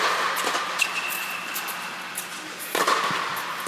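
Tennis racket striking the ball hard twice, about three seconds apart: a serve, then a groundstroke, each a sharp pop that echoes through the air-supported dome. A fainter hit about a second in is the return from the far end of the court.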